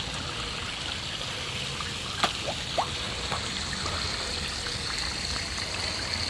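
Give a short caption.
Water trickling steadily into a garden fish pond.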